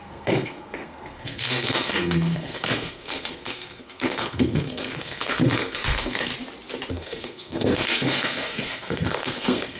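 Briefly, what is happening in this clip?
Black plastic film wrapping on a parcel box being picked at and pulled open by hand.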